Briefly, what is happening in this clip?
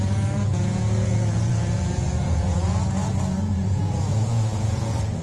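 Several stock compact car engines running and revving at once, their pitch repeatedly climbing and falling as the cars push and spin in the dirt.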